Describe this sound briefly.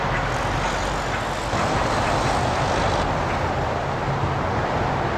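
Steady rumble and hiss of traffic on an elevated highway bridge.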